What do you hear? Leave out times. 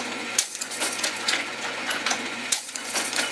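Monotype Supercaster typecasting machine running and casting large capital A's one at a time.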